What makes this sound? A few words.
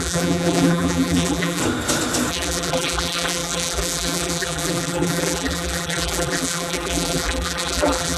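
water tap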